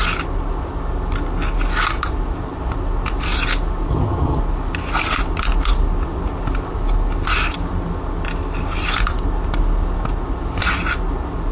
Sound effects > Objects / House appliances
GAMEVideo-Blue Snowball Microphone, MCU Nintendo, DS, Stylus, Slide In, Out of Console Nicholas Judy TDC
A Nintendo DS stylus sliding in and out of console.